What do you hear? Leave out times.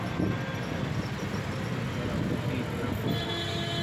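Busy street traffic heard from a moving rickshaw: a steady engine rumble.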